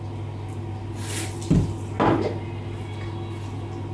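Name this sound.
counter knock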